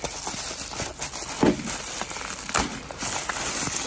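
Plastic packaging wrap being handled and unwrapped by hand, crinkling and rustling, with two louder sharp crackles about one and a half and almost three seconds in.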